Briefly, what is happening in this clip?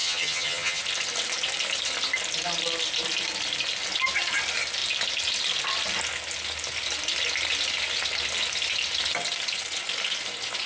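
Batter-coated chicken pakoras deep-frying in hot oil in a steel wok: a steady crackling sizzle.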